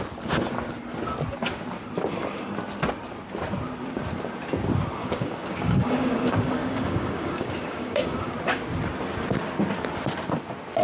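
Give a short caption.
Irregular sharp knocks and clicks over a low steady hum, like a phone being handled and carried about.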